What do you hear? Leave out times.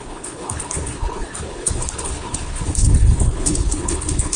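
Typing on a computer keyboard: irregular quick runs of key clicks.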